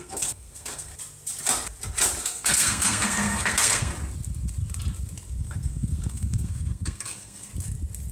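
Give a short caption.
Toast being handled and buttered: many short scrapes and taps of a table knife against toast and a ceramic plate.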